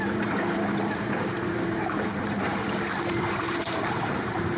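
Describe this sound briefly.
Paddle strokes splashing and water sloshing around a surfski, with wind on the microphone.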